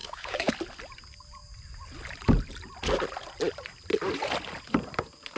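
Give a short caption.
Water splashing and sloshing around a small boat.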